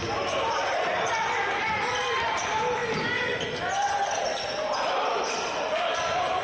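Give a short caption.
Basketball dribbled and bouncing on a hardwood gym court during play, mixed with players' voices echoing in the large gym.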